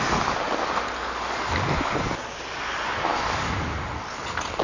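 Ice skates gliding and scraping across the rink, heard as a steady hiss with wind rushing over a body-worn camera's microphone; a couple of sharp knocks near the end.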